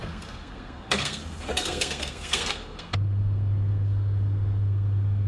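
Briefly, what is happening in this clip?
Electric oven humming steadily.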